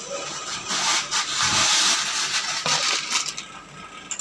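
Dry noodles crunching and crackling as a roll of them is broken up into a steel pot of boiling water. The crackle is loudest about two seconds in, with a sharp click near three seconds.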